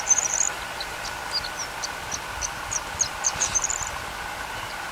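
Birds calling with short, high chirps, scattered irregularly at about two or three a second, some sliding down in pitch, with a couple of brief rapid trills.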